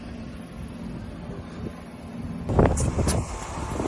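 Car creeping forward with a low steady engine hum. Nearly three seconds in, the tyre crushes a capped drink bottle: a sudden loud burst followed by a short run of crackling.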